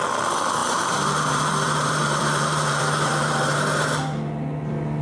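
Hot water and steam rushing with a loud hiss from the hot water tap of a Lelit MaraX heat-exchanger espresso machine into a plastic jug, as the still-hot boiler is purged of water after the machine is switched off. The hiss cuts off suddenly about three quarters of the way through, leaving a fainter steady hum.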